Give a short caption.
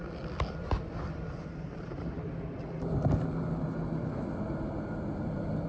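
An engine hum passing by.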